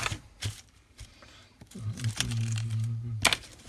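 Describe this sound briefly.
A clear plastic bag crinkling and rustling in irregular crackles as it is torn open and a plastic model-kit sprue is drawn out of it.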